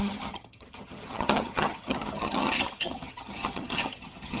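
Hands working a drive track over the plastic wheels of a robotic pool cleaner: irregular rubbing and scraping with small, quick plastic clicks and knocks.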